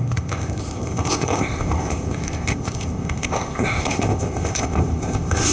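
Hands working a plastic wiring plug onto the hood latch sensor harness of a BMW F30: scattered small clicks and rattles, the sharpest about five seconds in, over a steady low rumble.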